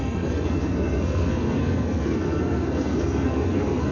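Yellow Union Pacific passenger cars rolling past on the rails with a steady rumble, and a brief high-pitched squeak near the start.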